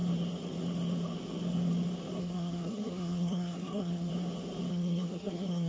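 Steady low electric motor hum from an idling industrial sewing machine, swelling and fading slightly about once a second.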